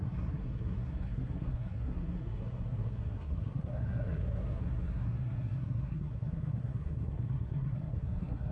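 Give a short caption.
Motorcycle engine running steadily under way on an unpaved gravel road.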